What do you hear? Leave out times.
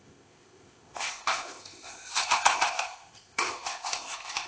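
Steel spoon stirring corn flour and water into a thin batter in a plastic bowl, clinking and scraping against the sides in quick runs.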